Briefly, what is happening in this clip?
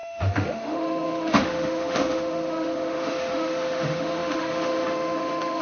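HP Laser MFP 137fnw laser printer starting up and printing a single page.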